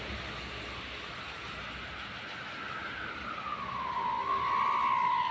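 Steady toll-road traffic passing, with a bus coming by close near the end, its whine sliding down in pitch and getting louder as it passes.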